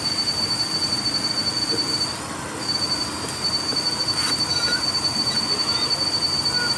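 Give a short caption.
1:16 Komatsu PW180 RC model wheeled excavator working: a steady high-pitched electric motor whine that cuts out briefly a few times. Over it come repeated shorter whines that rise, hold and fall as its other motors start and stop.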